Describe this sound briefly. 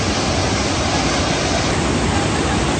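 Upper Düden Waterfall: a steady, loud rushing of falling water.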